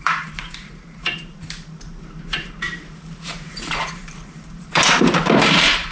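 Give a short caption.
Scattered knocks, clinks and rattles of an aluminum radiator with two electric fans and its hardware being handled on a metal workbench.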